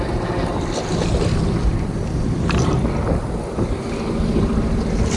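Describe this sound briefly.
Wind buffeting the microphone over the steady whirr of a spinning reel being cranked to bring in a shad on an ultralight rod.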